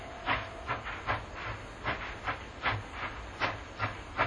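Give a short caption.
JS-class steam locomotive working hard as it starts a very heavy coal train: sharp, evenly spaced exhaust beats that quicken steadily as the train gathers speed, over a low rumble.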